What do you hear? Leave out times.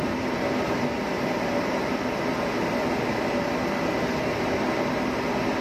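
Steady drone of a ship's deck machinery, a constant rushing hum with a few fixed tones running through it and no change in pitch or level.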